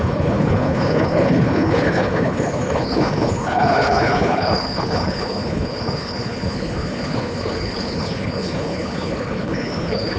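Passenger train running through a station, heard from on board: a steady rumble of wheels on the rails with high, thin wheel squeal coming and going from about a second in, and a short, louder pitched squeal about three and a half seconds in.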